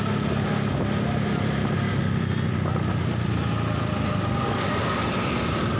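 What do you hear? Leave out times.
Motorcycle ride: steady engine and road noise with wind rushing over the microphone.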